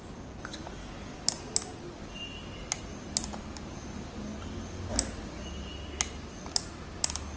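About ten irregular, sharp clicks from the pointing device used to handwrite on the computer screen, over a faint steady low hum.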